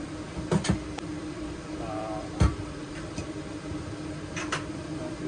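Scattered sharp knocks and clatter as a stainless steel sink and tools are handled while the sink is set into a camper countertop, over a steady low hum.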